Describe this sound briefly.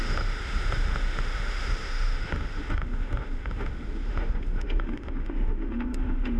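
BMW E36's M52B28 2.8-litre straight-six engine driven hard on loose dirt, its revs climbing and dropping again and again through gearshifts and lifts, over a heavy low wind rumble on the microphone and clicks of gravel hitting the car.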